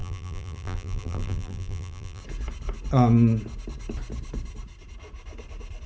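A cloth rubbing over the bare wooden fretboard of an unstrung ukulele, a scratchy rubbing as the fretboard is wiped clean with a little oil. A short voiced hum cuts in about two and a half seconds in.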